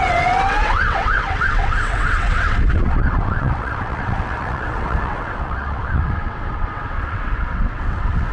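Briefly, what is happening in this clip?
Road traffic on a multi-lane street with an emergency vehicle's siren.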